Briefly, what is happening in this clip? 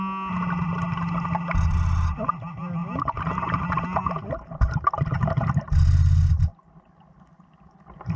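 A diver breathing underwater through a surface-supplied (Nemo hookah) regulator.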